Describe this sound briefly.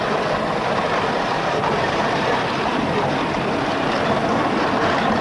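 Horse-drawn carriage rolling over cobblestones.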